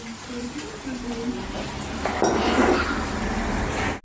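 Kitchen clatter of dishes and utensils: a sharp clink about two and a half seconds in, followed by a brief rush of noise.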